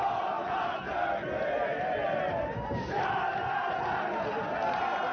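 Loud, continuous crowd of men shouting and chanting together in celebration, many voices overlapping.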